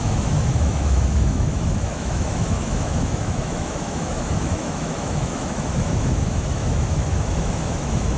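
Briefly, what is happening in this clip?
Steady rush of flowing creek water, with wind buffeting the microphone in an uneven low rumble.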